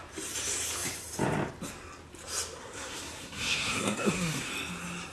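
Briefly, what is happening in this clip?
People chewing and smacking on sauce-covered chicken wings, with clicks of the mouth and hissing, noisy breaths drawn against the heat of a very spicy sauce.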